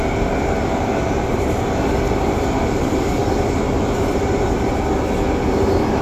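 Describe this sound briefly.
Transperth B-series electric train running at speed, heard from inside the carriage: a steady rumble of wheels on rail with an even hum over it.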